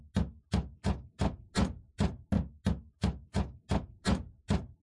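Steel-headed hammer tapping a wooden dowel down into a hole in a plywood block: about fourteen sharp, even strikes, roughly three a second.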